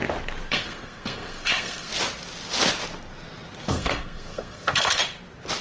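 Clothes and a plastic bag being handled on a desk: rustling and crinkling in a string of short bursts, the loudest about four and a half seconds in.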